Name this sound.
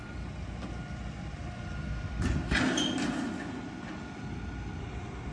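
chainsaw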